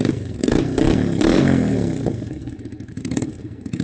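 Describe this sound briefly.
Motorcycle engine revved again and again, the pitch falling back after each blip, with a rattly clatter.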